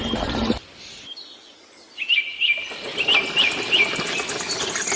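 Wet concrete pouring and splattering from a miniature mixer drum into a small metal toy wheelbarrow, and later tipped out of the barrow. Small birds chirp throughout, with a quick run of repeated chirps in the middle.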